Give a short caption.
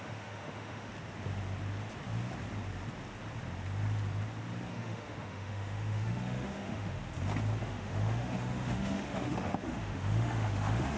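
Land Rover 4x4 engine revving up and down in steps as it drives out of a stream and climbs a rocky track.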